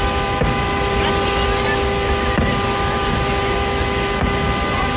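Fireworks shells bursting overhead: three sharp booms about two seconds apart, over a steady low rumble and a faint steady hum.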